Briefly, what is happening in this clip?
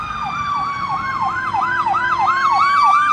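Fire engine siren on an emergency run, coming closer and passing: a slow rising-and-falling wail.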